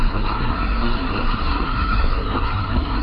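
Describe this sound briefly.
Stels ATV 300 quad's engine running steadily while riding along a rough dirt road, with a couple of sharp knocks from bumps along the way.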